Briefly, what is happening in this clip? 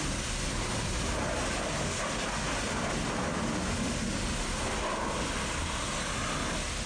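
Pressure-washer lance spraying water against a car's side panels and sills: a steady hiss with a faint low hum beneath it.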